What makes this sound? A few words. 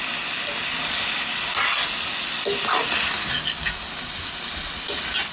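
stir-frying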